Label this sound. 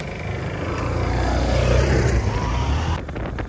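motorcycle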